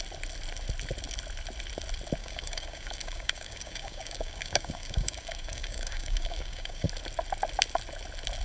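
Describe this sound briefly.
Underwater ambience picked up by a camera in its waterproof housing while swimming over a reef: a steady low rumble of moving water with many scattered sharp clicks and crackles.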